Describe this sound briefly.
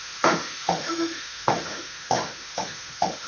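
Bottle gourd and green chillies sizzling in oil in a non-stick kadai while a steel spoon stirs them, clicking and scraping against the pan many times.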